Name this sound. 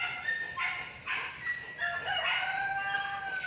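chicken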